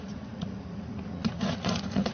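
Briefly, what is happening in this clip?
Parcel being unpacked by hand: scissors cutting and packing tape being torn from a cardboard box, with cardboard scraping. Later, bubble wrap crinkles and crackles as wrapped items are pulled out.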